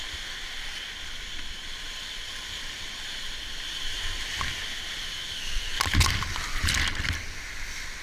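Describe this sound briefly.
Whitewater rapids of a flooded brown river rushing and sloshing around a kayak.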